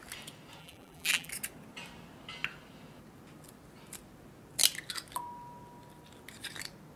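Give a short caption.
Kitchen prep sounds: scattered sharp clicks and taps of utensils against glass bowls as flour is stirred with chopsticks and eggs are cracked into a bowl.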